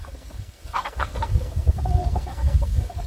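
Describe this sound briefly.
Farmyard chickens clucking, over a low rumble on the microphone.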